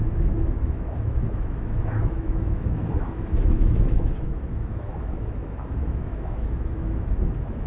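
Steady low rumble of a car being driven along a road, its tyre and engine noise briefly swelling about three and a half seconds in.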